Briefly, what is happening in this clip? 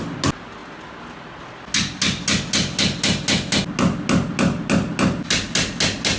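Hammer blows against a steel air-conditioner wall-mounting plate.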